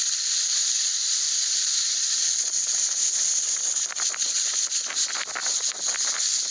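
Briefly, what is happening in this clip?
Steady high hiss of skiing downhill: skis sliding over snow with air rushing past.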